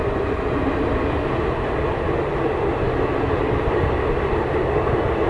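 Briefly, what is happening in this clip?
Passenger coaches of an Indian Railways express train rolling past at speed: a steady rumble of wheels running on the rails.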